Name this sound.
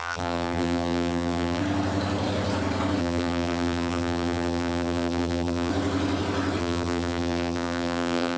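motorcycle engine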